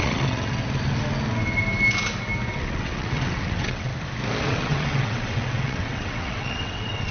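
Street traffic: engines of passing motor tricycles and vehicles running in a steady low rumble, with a short high-pitched tone and a sharp click about two seconds in.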